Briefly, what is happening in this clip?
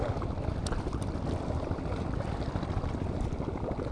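Steady low rumbling noise of wind on the microphone, with water lapping at a stone shore.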